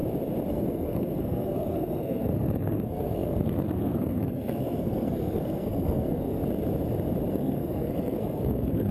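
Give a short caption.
Steady rushing wind buffeting an action camera's microphone as a skier descends, mixed with skis running over packed groomed snow; a loud low rumble with no break.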